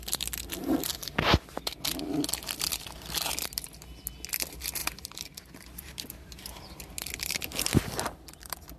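Crinkling and rustling of objects being handled and rummaged through, with two sharper knocks, one about one and a half seconds in and one about seven and a half seconds in.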